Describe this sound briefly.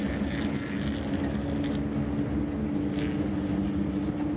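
Engines of vehicles moving in a slow line at a steady, even speed, a constant drone with little change in pitch, over a haze of tyre and gravel noise.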